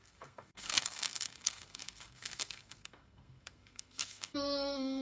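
Baking paper crinkling and crackling irregularly as a cut piece of bar is lifted off the tray. Near the end a voice holds one long, steady note.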